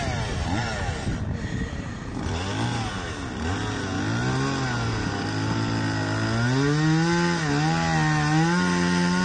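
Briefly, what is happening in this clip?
Two-stroke chainsaw carving into an upright log.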